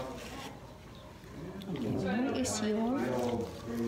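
A person's voice speaking with rising and falling pitch, after a quieter moment about a second in.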